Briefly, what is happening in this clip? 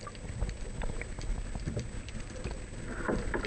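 Underwater sound picked up by a submerged camera.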